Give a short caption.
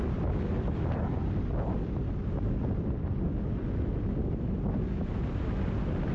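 Wind rushing steadily over the microphone at road speed, mixed with the even running of a Yamaha WR250X's single-cylinder engine at cruising speed.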